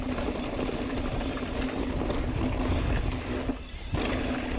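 Mountain bike rolling along a dirt trail: wind buffeting the microphone over the rumble of the tyres, with a steady buzz running through it. It eases briefly about three and a half seconds in.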